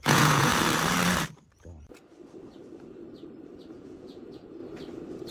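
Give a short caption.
A few sharp metal clicks from tools working on a rusty old fan motor's switch housing.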